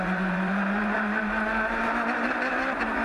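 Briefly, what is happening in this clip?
Norma M20FC sports prototype's engine at racing speed, heard from inside the open cockpit.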